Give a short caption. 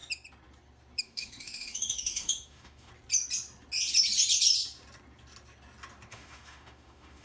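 Caged lovebirds chirping and chattering in short, high-pitched bursts, with a few flurries of wing flapping as the pair scuffle on the perch.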